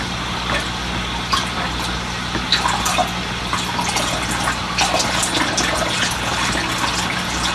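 Water pouring from a tilted plastic tub into an aquarium, heard as faint scattered drips and small splashes from about one and a half seconds in until near the end, over a steady low hum.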